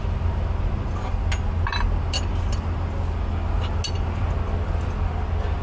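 Metal hand tools clinking against the fuel-line fittings of a diesel engine: a few short, sharp clinks, the loudest about four seconds in, over a steady low hum.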